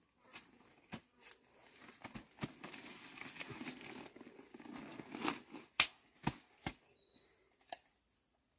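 Dong leaves rustling and crackling as a large tied bundle of them is handled and shifted, followed by four sharp cracks a little past the middle.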